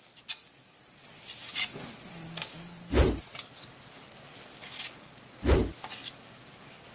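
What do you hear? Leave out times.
Tongs knocking and scraping on a tabletop samgyupsal grill pan while meat is stirred: scattered clicks.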